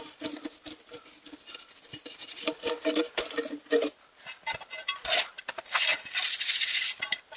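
Stainless steel pot and mug scooping into packed snow: faint crunching and scraping, with a longer hissing scrape of snow near the end.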